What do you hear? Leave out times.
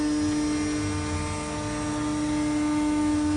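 Chencan 1325 CNC router's spindle running at a constant speed, a steady whine over a low rumble, as its bit cuts through a PVC sheet.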